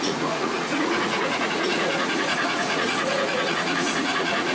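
Small dog panting rapidly and steadily, the fast open-mouthed panting of a dog stressed by fireworks.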